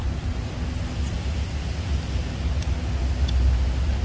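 Steady low rumble and hiss of wind on the microphone, with a few faint light ticks a little under three seconds in and again about half a second later.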